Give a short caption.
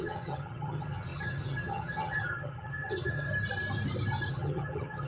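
Cylinder boring machine running: a steady low motor hum with a thin steady whine and scattered squeaks from the boring spindle.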